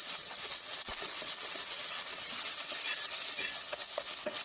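Chopped onion, green chillies and freshly added tomato sizzling in hot oil in a steel pan: a steady high hiss.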